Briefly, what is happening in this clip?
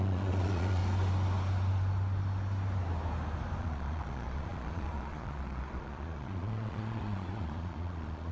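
New Flyer XN60 articulated natural-gas bus driving away.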